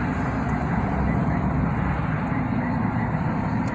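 Steady low rumble of a vehicle heard inside a pickup truck's cab, with one brief click near the end.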